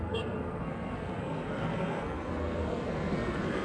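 Steady low rumbling noise with no clear rhythm, with a brief thin high chirp about half a second in.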